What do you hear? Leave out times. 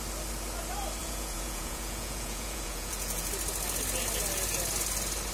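Diesel engine of a Demag mobile crane running steadily under load while it holds and lowers a metro car.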